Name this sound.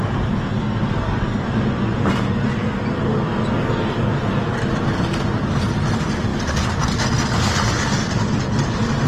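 vehicles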